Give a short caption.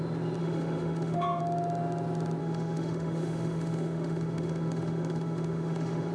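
Otis Series 1 elevator car travelling down one floor, a steady low hum throughout.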